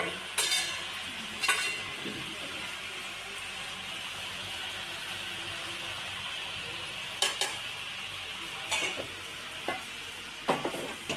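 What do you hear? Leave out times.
Chicken frying with spices in a pan, a steady sizzle, while a spoon stirs it and scrapes and knocks against the pan now and then.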